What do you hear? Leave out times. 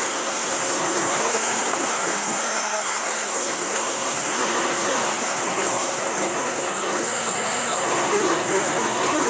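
Wind and small waves on open water: a steady, rushing outdoor hiss with a constant high-pitched band above it.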